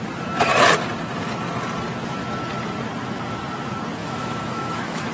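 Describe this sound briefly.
Small electric drive motors of a self-balancing tracked robot, standing upright on the ends of its treads, giving a faint high whine that keeps cutting in and out as it holds its balance, over a steady background hiss.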